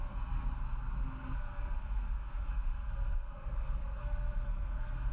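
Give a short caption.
Tuned, DPF- and EGR-deleted 3.0 L V6 turbodiesel of a 2015 Jeep Grand Cherokee EcoDiesel heard through its exhaust while driving, with a heavy wind rumble on the microphone.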